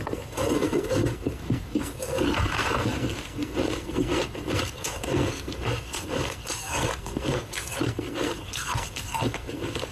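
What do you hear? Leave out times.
Ice balls dusted with matcha powder being bitten and chewed: a dense, continuous run of sharp crunches and cracks of breaking ice.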